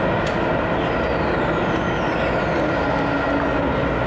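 A passenger train of 25G coaches rolling away along the track, making a steady, even rumble and rail noise with a few faint thin high tones.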